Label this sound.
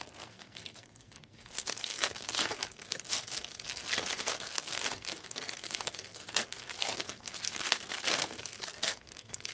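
card pack wrapper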